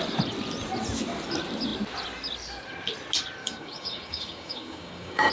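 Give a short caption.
Intermittent clinks and knocks of cooking utensils and dishes.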